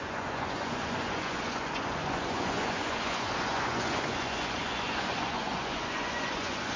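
Street traffic noise: cars passing on a wet road, a steady hiss that cuts off suddenly near the end.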